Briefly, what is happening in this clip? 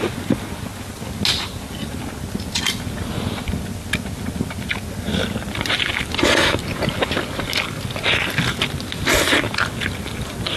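A person biting into and chewing roasted rabbit meat close up, irregular bites and chews with sharp crunches.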